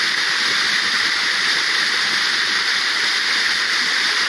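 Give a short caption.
Small waterfall pouring steadily down a rock face, a continuous loud rush of water.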